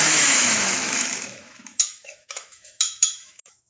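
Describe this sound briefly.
Electric blender grinding onions with tomatoes, green chillies and herbs into a thick masala paste. The motor's pitch wavers as it works the load.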